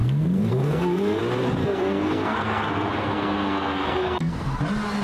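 Ferrari SF90's twin-turbo V8 accelerating hard: the revs climb steeply, drop at an upshift about two seconds in, and climb again. Near the end the sound cuts abruptly to another engine at steadier revs.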